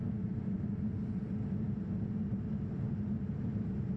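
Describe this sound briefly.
Cabin noise inside a Boeing 787-9 in climb: a steady, deep rush of airflow and Rolls-Royce Trent 1000 engine noise with a steady hum running through it.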